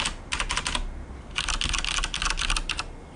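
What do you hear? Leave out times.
Typing on a Cooler Master Masterkeys Pro L mechanical keyboard with Cherry MX Speed Silver linear switches.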